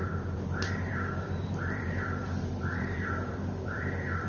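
A whistle-like sound repeating about once a second, each one rising and falling in pitch, over a steady low hum.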